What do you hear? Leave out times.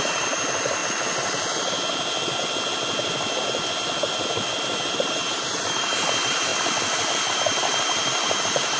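An 18-volt cordless drill running flat out as an improvised boat motor, driving a propeller on an extension shaft.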